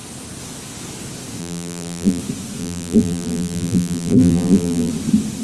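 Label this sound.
room tone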